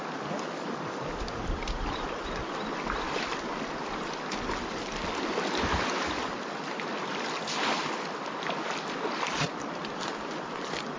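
Steady rush of a shallow, fast river, with footsteps crunching on river gravel. About halfway through, a collapsible sink is dipped into the river and filled, splashing, and there are low wind bumps on the microphone.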